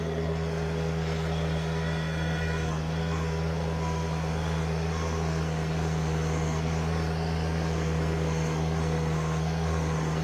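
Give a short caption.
LS MT125 sub-compact tractor's diesel engine running steadily as the tractor carries brush in its front-loader grapple.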